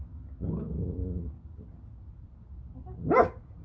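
Small dog vocalising: a low, drawn-out sound about half a second in, then one short, sharp, loud bark about three seconds in.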